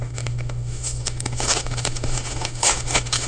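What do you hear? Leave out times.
A small cardboard box being opened by hand.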